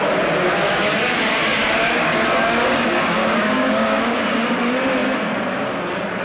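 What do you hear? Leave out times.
Two midget race cars' four-cylinder methanol engines running at high revs on a dirt oval. The engine note rises and falls as the cars lift for the corners and power down the straights.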